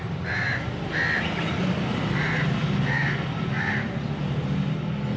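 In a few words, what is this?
crow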